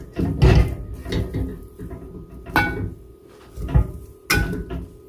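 A large metal spoon scraping and knocking against the side of an aluminium Dutch pot as it turns and fluffs cooked rice. There are several separate knocks, some with a short metallic ring, and the loudest comes about half a second in.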